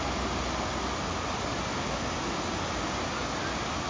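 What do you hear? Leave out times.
Fountain water falling in many sheets into a stone basin, a steady splashing rush.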